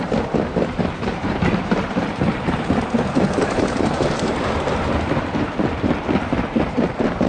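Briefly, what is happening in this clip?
Lego electric toy train running close by on its plastic track, its wheels and motor making a quick, even, rhythmic clatter.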